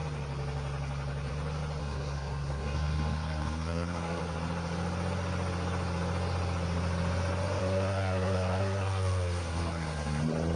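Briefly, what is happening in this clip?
Heavy diesel engine of an old Shaktiman army truck labouring under load, its pitch rising and falling with the throttle and gear changes.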